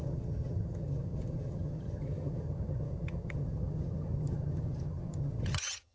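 Steady low rumble of road and engine noise inside a moving car's cabin, which cuts off suddenly near the end.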